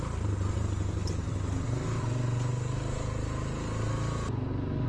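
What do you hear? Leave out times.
Motorcycle engine running at low speed, its pitch shifting down and up a few times as the throttle changes.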